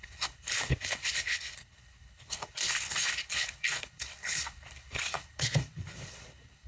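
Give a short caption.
A deck of tarot cards being shuffled by hand: a run of quick, papery flicks and riffles at uneven intervals.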